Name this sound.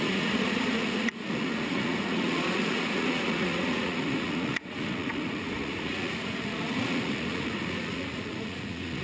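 race car engine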